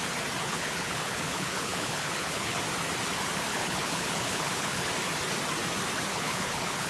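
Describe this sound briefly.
Steady, even rush of running water from a stream, with no breaks or changes.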